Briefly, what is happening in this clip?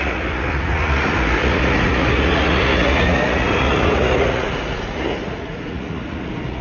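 Traffic passing on a wet road: tyres hiss on the wet asphalt over a low engine rumble.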